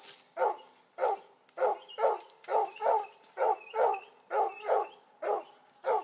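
Coonhound barking treed: a steady run of short, sharp barks, about two a second, the sign of a raccoon held up a tree.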